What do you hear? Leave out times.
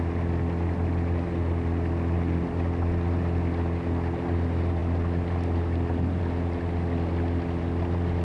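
Outboard motor of a small boat running at a steady speed, a constant low hum with no change in pitch.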